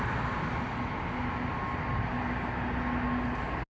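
Steady outdoor urban-industrial background noise, distant traffic with a faint machine hum, which cuts off abruptly just before the end.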